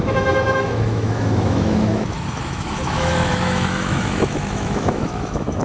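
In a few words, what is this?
traffic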